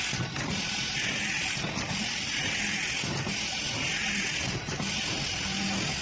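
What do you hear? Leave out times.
Dual-head automatic desktop screw-driving machine with air-blown screw feeding, running its cycle.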